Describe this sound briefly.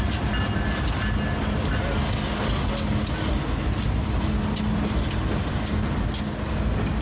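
Union Pacific freight train's diesel locomotives passing close by with a steady low engine rumble.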